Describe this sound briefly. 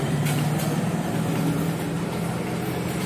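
Diesel locomotive approaching and passing with a long train of hopper wagons.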